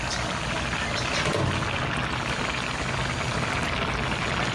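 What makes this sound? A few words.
boiling stew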